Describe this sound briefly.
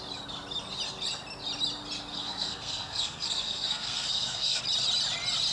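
Many wild birds calling at once: a dense chorus of rapid, high chirps and chatter.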